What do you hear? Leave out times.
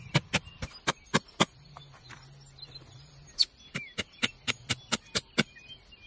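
Small hammer tapping nails into bamboo slats.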